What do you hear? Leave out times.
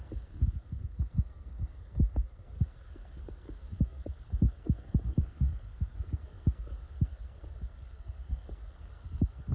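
Creaking from a waterproof phone case as it is held and shifted in the hand.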